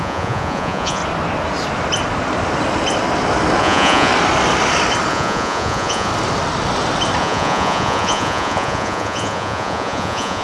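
Steady distant roar of Upper Yosemite Fall at heavy flow, a rushing noise that swells louder for a couple of seconds about three and a half seconds in. A short, faint high tick repeats roughly once a second over it.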